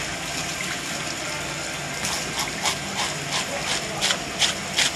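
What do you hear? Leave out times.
Steady rushing background noise.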